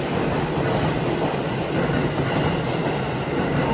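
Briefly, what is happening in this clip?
JR Tokaido Line electric commuter train pulling out of the station, its cars rolling past with steady running noise over a low hum.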